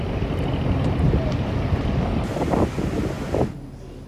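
Wind rumbling on the microphone at the seashore, with the sea in the background. It fades out near the end.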